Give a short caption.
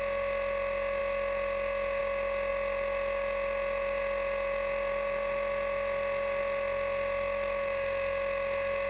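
Align T-Rex 500E electric RC helicopter in flight, heard from a camera mounted on its own landing skid: a steady high whine from the motor, gears and spinning rotor.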